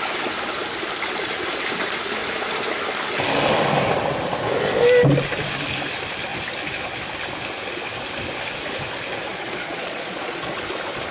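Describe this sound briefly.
Water running steadily from a bamboo spout.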